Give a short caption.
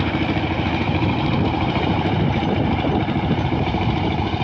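Kirloskar MegaT 15 hp single-cylinder diesel power tiller running under load as it puddles a flooded paddy field, with a rapid, steady chugging.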